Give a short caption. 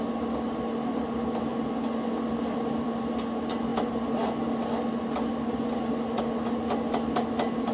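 Stick (arc) welder tack-welding steel: crackling and scratching as the electrode is struck.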